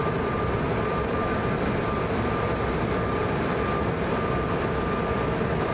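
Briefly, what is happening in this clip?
Cabin noise of a Bombardier CRJ900 on final approach: its rear-mounted General Electric CF34 turbofans and the airflow past the fuselage make a steady rushing noise with a constant high whine on top.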